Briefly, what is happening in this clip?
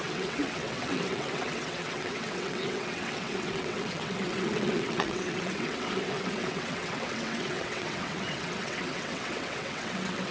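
Steady running and trickling water of a koi pond, with a few faint clicks scattered through it.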